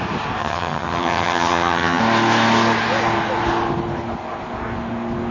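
Jaguar race car passing at speed. Its engine holds a steady note, swells to its loudest about two and a half seconds in, then fades as it moves away.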